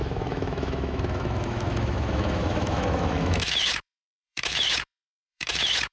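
Black Hawk helicopter flying past, steady rotor and engine noise that cuts off abruptly about three and a half seconds in. Then camera shutter clicks, about one a second, with silence between.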